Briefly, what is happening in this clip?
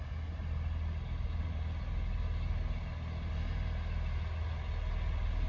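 A Class 166 diesel multiple unit arriving slowly along the platform. Its diesel engines run with a steady low hum that grows louder as the train draws near.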